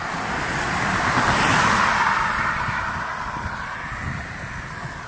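A car driving past on the road, its tyre noise rising to its loudest about one and a half seconds in and then fading away, with wind buffeting the microphone.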